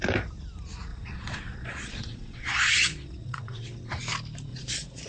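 Page of a picture book being turned by hand: a sharp handling tap near the start, then a brief paper rustle about two and a half seconds in.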